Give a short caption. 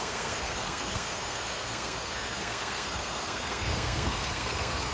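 Heavy rain falling steadily, a continuous hiss of downpour.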